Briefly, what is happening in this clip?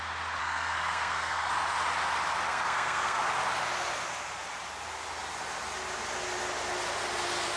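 Highway traffic.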